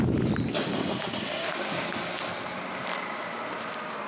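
Footsteps of someone walking on a paved path, with scattered light clicks. A low rumble on the camera microphone comes in the first second.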